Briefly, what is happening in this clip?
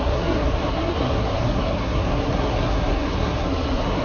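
Honda CB500F's 471 cc parallel-twin engine running steadily at cruising speed, with wind and road noise.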